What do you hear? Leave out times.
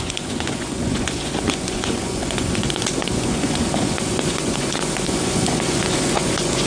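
Fire of paper and wood in a fire pit crackling.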